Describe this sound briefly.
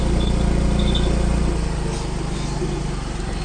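A motor vehicle's engine running steadily.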